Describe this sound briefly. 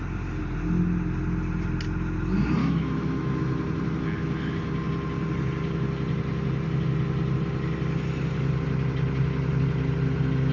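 Caterpillar DP150 diesel forklift engine running under hydraulic load while the mast is worked.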